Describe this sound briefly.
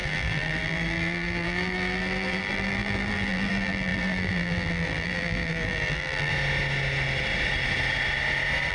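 BMW S1000XR's inline-four engine running under way.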